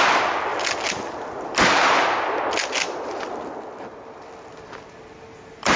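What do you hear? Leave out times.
Three 12-gauge slug shots from a 20-inch-barrel Maverick pump-action shotgun.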